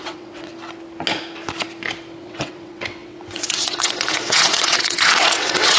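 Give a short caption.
Foil-lined paper wrapper from a trading-card pack being crumpled and torn by hand.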